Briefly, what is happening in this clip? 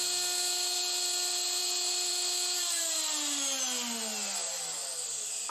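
CNC router spindle running with a steady high whine over the hiss of a shop vacuum sucking up perspex chips.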